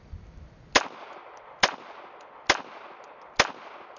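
Four evenly spaced shots from a Bersa Thunder 380 Plus, a fixed-barrel direct-blowback .380 ACP pistol, each shot ringing out briefly, about one shot a second, starting about a second in.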